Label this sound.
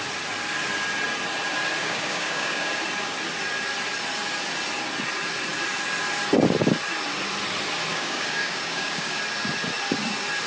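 hair dryer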